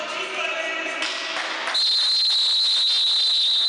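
Players shout and a futsal ball thuds on a sports-hall floor, with echo. About two seconds in, a referee's whistle gives one long, steady, loud blast that lasts to the end: the signal closing the first half.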